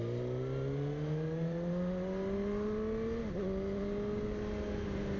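Sport motorcycle engine accelerating, its pitch climbing steadily. About three and a half seconds in there is a quick dip at a gear change, after which the engine note holds nearly level and eases slightly.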